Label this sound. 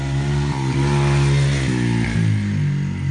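dirt bike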